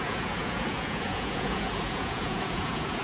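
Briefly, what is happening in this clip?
Steady rushing of a strong-flowing river.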